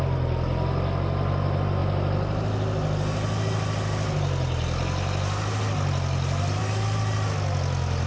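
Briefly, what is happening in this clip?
Tractor engine running under the front loader as it moves a round hay bale, its engine speed shifting up and down a few times.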